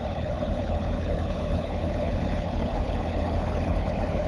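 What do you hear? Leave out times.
Massey Ferguson 385 tractor's four-cylinder diesel engine running steadily under load as it powers a wheat thresher.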